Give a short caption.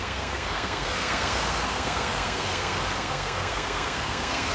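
A steady rushing hiss like a fan or wind on the microphone, with a few faint light clicks of a fork and spoon against a plate.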